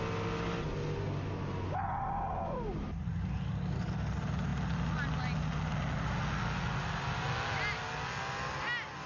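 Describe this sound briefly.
Twin-turbo Camaro drag car's engine at full throttle on a drag pass, its pitch climbing and stepping up through the gears, with abrupt jumps in sound where takes from different spots are spliced together.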